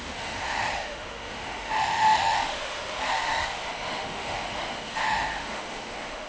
Albert Park
Work Sight Buzz Saw
Auckland, New Zealand